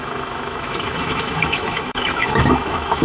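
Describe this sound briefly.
Underwater sound of a scuba diver breathing through a regulator.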